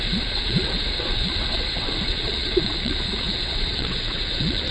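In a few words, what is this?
fishing lure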